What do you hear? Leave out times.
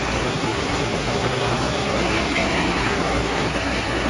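Indoor water park ambience: a steady rush of splashing and falling water from fountains and water play features, with faint voices now and then.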